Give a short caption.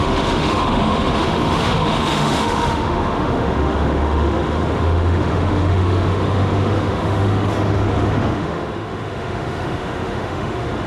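A 1948 St. Louis-built PCC streetcar running on its rails, heard from inside the car: steady rolling noise with clicks of wheels over the track.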